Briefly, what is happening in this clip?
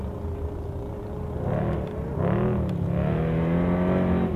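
Off-road race truck engines running hard at high revs as the trucks drive past through sand, the note rising and falling with the throttle.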